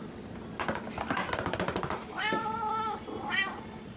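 Domestic cat begging for tuna: a quick run of clicking taps about a second in, then a meow lasting well over half a second, and a short chirp-like call near the end.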